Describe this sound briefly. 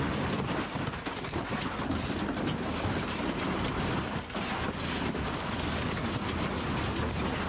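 A scrap-yard grapple machine's engine and hydraulics run with a steady drone, with metal clanks and knocks from scrap being handled.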